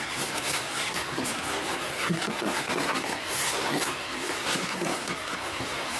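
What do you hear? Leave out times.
Cardboard shipping carton being opened and unpacked: flaps scraping and rustling, with scattered taps and knocks as a shoebox is slid out.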